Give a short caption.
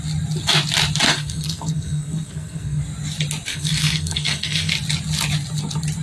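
Handling of craft pieces.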